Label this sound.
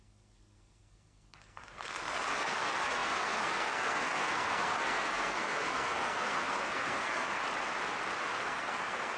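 applause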